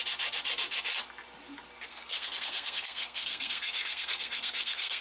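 Sandpaper, 320 grit, rubbed by hand over a black PLA 3D print in rapid back-and-forth strokes. The strokes stop for about a second a little over a second in, then start again.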